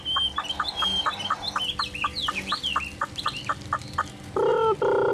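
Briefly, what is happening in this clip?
Chinese hwamei singing.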